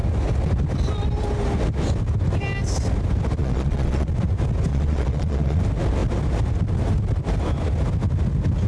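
Wind buffeting the microphone over the road rumble of a moving vehicle, with a couple of brief high squeaks about a half and two and a half seconds in.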